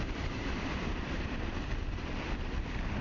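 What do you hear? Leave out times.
Loud, steady rush of airflow and wind buffeting on the onboard camera of a radio-controlled glider in flight.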